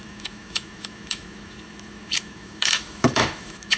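Small metallic clicks and scrapes of a pocket-knife screwdriver working the clamp screw of a weapon light on a Glock pistol. About three seconds in come a few louder clacks as the light comes off the rail.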